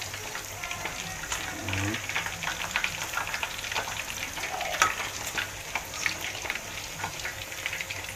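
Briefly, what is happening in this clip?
Spice-marinated chicken pieces deep-frying in a wok of hot oil: a dense, steady crackle and sizzle of heavy bubbling, the chicken still giving up its water. Now and then a metal spatula or spoon knocks and scrapes against the wok as the pieces are stirred.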